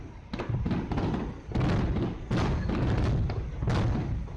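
Aerial firework shells bursting in quick succession: about five heavy booms over a few seconds, each rumbling on into the next.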